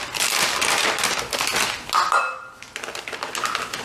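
Plastic bag of shredded mozzarella crinkling as the cheese is shaken out into a plastic measuring cup, a run of fine crackles. A little past two seconds comes one sharp clink with a short ring.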